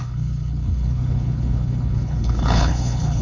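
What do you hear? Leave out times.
A Craftsman 6300-watt portable generator running with a steady hum.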